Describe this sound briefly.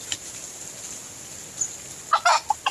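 Junglefowl rooster clucking.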